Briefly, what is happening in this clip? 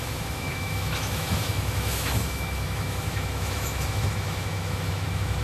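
A boat's engine running steadily with a low hum, under the rush of wind and churning wake water.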